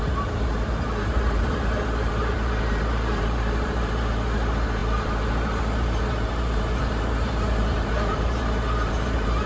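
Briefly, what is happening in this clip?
Tractor engine running steadily while pulling a seed drill.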